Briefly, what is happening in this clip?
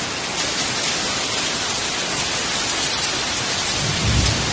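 Heavy tropical rainforest downpour.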